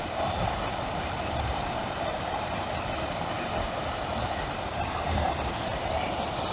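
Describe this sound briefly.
Water rushing steadily through a small concrete sluice and over a river weir.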